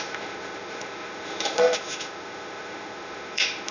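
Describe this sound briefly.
Small metal tools clinking as they are handled and set down.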